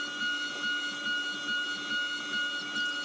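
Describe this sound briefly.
CNC mill cutting 1018 cold-rolled steel with a 3/8-inch four-flute solid carbide end mill on a trochoidal toolpath.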